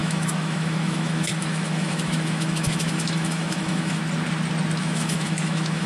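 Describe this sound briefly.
A few scattered light clicks and taps of small RC car suspension parts being handled on the bench, over a steady low hum.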